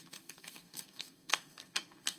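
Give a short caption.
Polymer Malaysian 1 ringgit banknote crackling and snapping as it is flexed and tugged between the hands.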